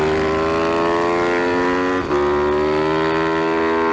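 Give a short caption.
Pit bike's small single-cylinder engine heard from on board, revving hard and rising in pitch through the gears, with sudden drops between rises and slower falling sweeps as the throttle is rolled off for the corners, over and over.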